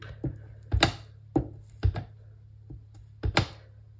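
A small clear acrylic stamp block with a photopolymer stamp tapping and knocking as it is inked and pressed onto cardstock: about seven short, sharp taps, some in quick pairs, over a steady low hum.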